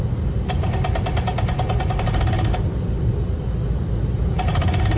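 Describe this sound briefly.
Industrial sewing machine stitching a jacket side seam in three runs of fast, even stitching.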